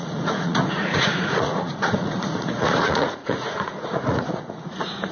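A plastic storage tote being pulled off a wooden shelf and carried, with a run of knocks and scuffs about every half second.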